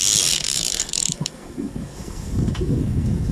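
A Charter Special TR 2000 lever-drag fishing reel being cranked, its gears and pawl clicking and whirring. It goes quiet for about a second around a second in, then starts again.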